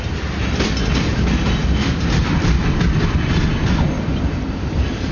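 Freight train of loaded flatcars rolling past close by: a steady heavy rumble of wheels on rail, with a sharp click now and then as wheels cross rail joints.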